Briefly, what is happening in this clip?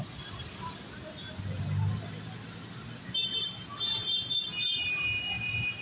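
Street traffic at a busy intersection.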